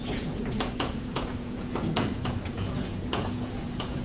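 Chalk tapping and scraping against a blackboard as words are written: a string of short, sharp clicks at uneven spacing, about two a second, over a faint steady hum.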